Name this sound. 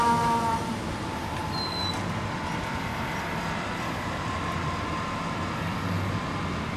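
train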